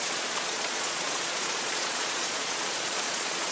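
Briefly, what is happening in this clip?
Heavy rain falling in a steady downpour: an even, unbroken hiss of rain.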